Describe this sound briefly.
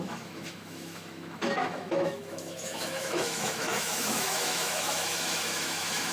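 Scattered knocks, thumps and scuffles of a large dog and a cat play-fighting.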